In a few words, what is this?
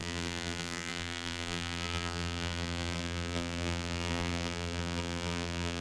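engine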